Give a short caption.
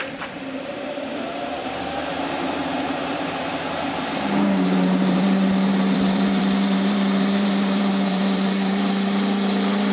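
Wood lathe spinning an exotic-hardwood goblet blank while a hand-held hollowing tool scrapes out the inside of the cup, throwing shavings. The cutting comes in several spells, each carrying a low steady hum.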